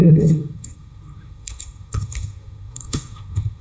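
Keystrokes on a computer keyboard: a handful of separate sharp clicks, spaced unevenly, as a short terminal command is typed.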